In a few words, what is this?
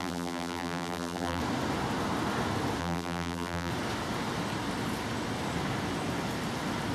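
ambient noise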